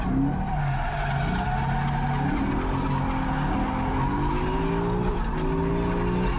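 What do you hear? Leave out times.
Ford Mustang drifting: the rear tyres squeal with a steady high tone while the engine revs rise and fall repeatedly under the throttle.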